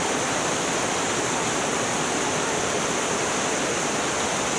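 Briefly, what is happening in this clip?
Steady rush of a mountain river's cascades and small waterfalls tumbling over rocks, slowly growing a little fainter.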